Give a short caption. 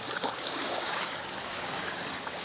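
Water rushing and splashing steadily along the bow of a whitewater kayak as it is paddled.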